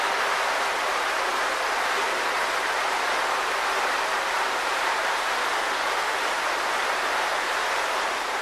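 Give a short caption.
A steady, loud hiss like rushing water or air that holds unchanged, starting and cutting off abruptly.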